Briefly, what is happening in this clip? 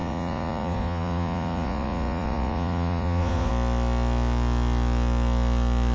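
Steady electrical mains hum with its overtones, unchanging throughout, with no game sound.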